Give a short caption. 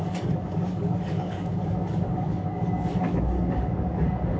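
Tatra T3SU tram running on its rails, heard from on board. It starts with a steady hum over a lighter rumble.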